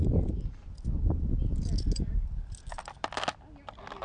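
Metal costume jewelry jangling and clicking as pieces are picked up and sorted on a plastic tray, with a cluster of sharp clicks about three seconds in.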